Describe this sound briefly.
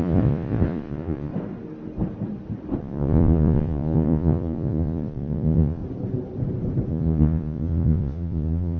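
Rain with rolling thunder.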